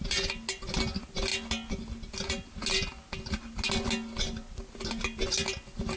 Small metal bucket swinging on its handle while being carried.
hinge, metal, metallic, swinging, hinges, movement, swing